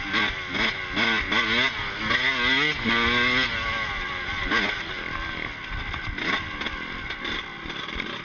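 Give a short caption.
Yamaha YZ125 two-stroke single-cylinder engine revving up hard and dropping back over and over as the bike accelerates, shifts and slows on a dirt track, heard close up from the handlebars.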